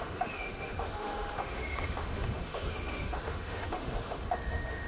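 Steady low rumble of a BMX bike rolling over a dirt and gravel path, with wind on the handlebar camera's microphone, scattered small clicks, and a few brief high tones.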